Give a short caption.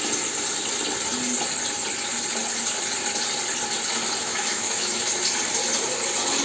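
Water from a pump hose pouring steadily into a small plastic tank as it fills, with a faint steady hum underneath.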